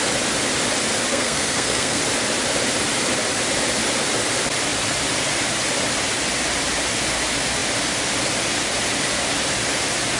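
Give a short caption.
Steady, even hiss of rushing noise, strongest in the treble, without breaks or changes.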